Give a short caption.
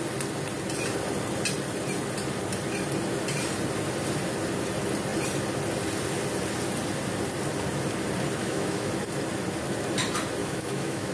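Sliced bell peppers and mushrooms sizzling in a steel wok over a gas burner.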